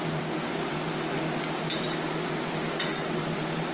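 Steady whir and hum of a fan running, with a few faint light clicks from baits and molds being handled.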